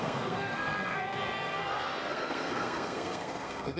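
Phoenix wooden roller coaster train rumbling and clattering along its wooden track, with riders screaming and yelling from about half a second to three seconds in.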